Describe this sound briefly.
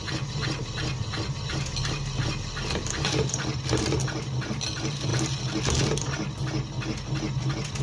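Restored Roulomat Senior 60 electric coin-counting machine starting up and running: a steady motor hum under fast, continuous clicking and rattling of coins on the turning disc and through the counting mechanism.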